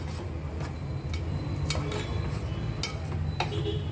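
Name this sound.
stirring spatula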